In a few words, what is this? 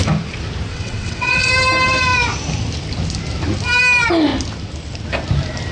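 goat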